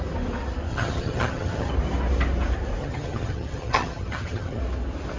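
Large plant leaves being handled, with faint rustles and light clicks and one sharp click about three and a half seconds in, over a steady low rumble.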